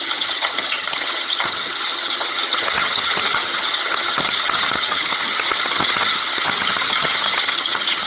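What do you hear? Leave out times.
Cauliflower florets frying in hot oil in a steel karahi: a steady sizzle with many small pops. A metal spatula scrapes and turns them in the pan now and then.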